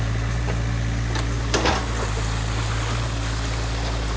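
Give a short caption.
Mini excavator's diesel engine running steadily, under the continuous rush and splash of water pouring through a breach in a beaver dam into the pool below. A few sharp knocks and cracks stand out as the machine works the dam.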